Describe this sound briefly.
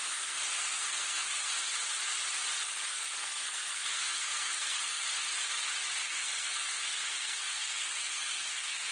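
Cod fillet frying in a pan of oil, butter and white wine just poured in to deglaze, a steady sizzle that slowly dies down.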